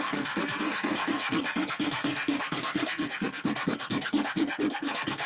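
Sandpaper rubbed against a 3D-printed plastic model part in quick, even back-and-forth strokes, several a second, to smooth and score the part's surface before gluing.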